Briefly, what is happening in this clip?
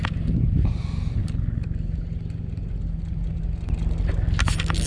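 Scraping and rustling as the angler's sleeve and gloved hand brush against the body-worn camera while he casts and reels a small spinning reel.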